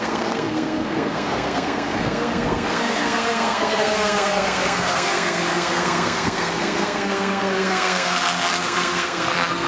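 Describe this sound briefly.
Several pre-1961 front-engined Grand Prix cars racing past, their engines revving up and dropping back again and again as they change gear, one car's note running into the next.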